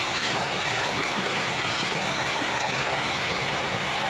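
Shallow creek water flowing over stones, a steady rushing trickle, with one brief tap about half a second in.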